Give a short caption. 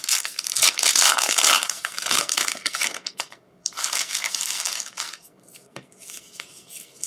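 A foil trading-card pack being torn open and its wrapper crinkled.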